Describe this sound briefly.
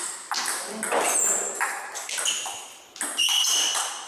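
Table tennis ball bouncing on a Donic table and struck by rubber-faced bats in fast back-and-forth rallies: quick sharp clicks, each with a short ping.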